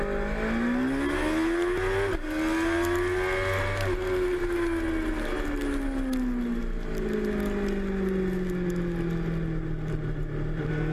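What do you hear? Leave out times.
A 2006 Suzuki GSX-R 600's inline-four engine, heard from the bike's onboard camera, accelerating hard from a race start and revving through the gears. Its note climbs and falls with gear changes and braking.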